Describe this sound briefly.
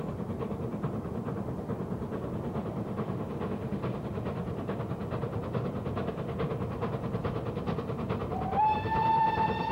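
BR Standard Class 4 4-6-0 steam locomotive No. 75078 working a train away, its exhaust beating steadily.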